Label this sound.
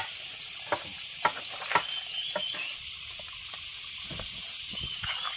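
animal call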